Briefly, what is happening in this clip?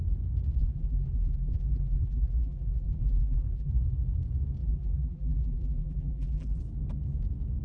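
Steady low rumble of a car driving on a snow-packed road, engine and tyre noise heard from inside the cabin.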